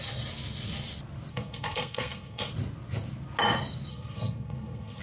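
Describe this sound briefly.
Rolled oats poured from a plastic container into a ceramic bowl with a dry rustling hiss.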